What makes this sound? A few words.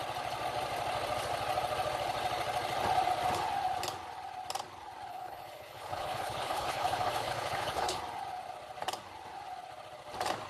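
scooter engine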